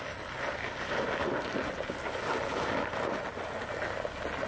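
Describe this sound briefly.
Jeep Gladiator crawling down a loose dirt and gravel slope.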